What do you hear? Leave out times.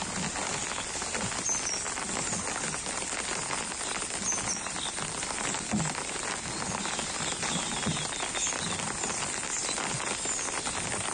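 Steady rain falling on water and leaves, a dense patter of drops with now and then a single heavier drop landing with a dull thud.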